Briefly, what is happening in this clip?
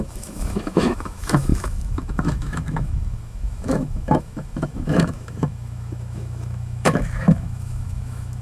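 Wooden beehive boards being slid, lifted and set down by hand, giving a run of sharp wooden knocks and clicks.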